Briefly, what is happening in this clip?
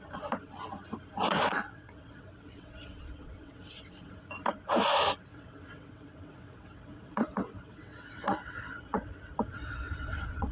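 Eating sounds of a person eating rice and braised pork by hand from ceramic bowls. Scattered sharp clicks and clinks of the bowl and fingers run through it.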